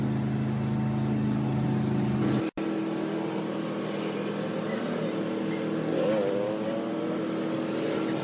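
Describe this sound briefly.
Heavy diesel vehicle engines running steadily, with people's voices in the mix. The sound changes abruptly several times.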